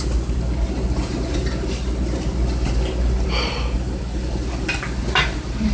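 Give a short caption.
Hot frying oil sizzling faintly in a skillet, with a few sharp clicks of a slotted metal spatula.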